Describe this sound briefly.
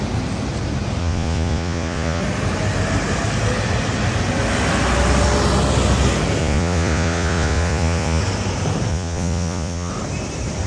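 Steady city traffic noise.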